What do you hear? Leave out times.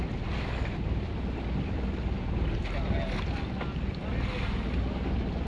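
An outrigger fishing boat's engine running with a steady low drone, wind buffeting the microphone and water washing against the hull.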